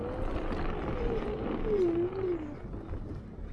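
NIU KQI 2 Pro electric scooter's motor whining while riding over rough ground: the whine climbs in pitch, wavers, dips and fades out near the end as the speed changes. A rough rumble of noise runs underneath.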